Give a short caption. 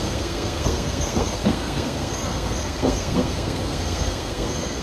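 A Toyama Chihō Railway electric train rolling along the line, heard from inside the carriage.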